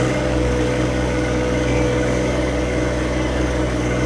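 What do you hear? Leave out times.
A John Deere 1025R compact tractor's three-cylinder diesel engine runs steadily while its front loader bucket dumps topsoil.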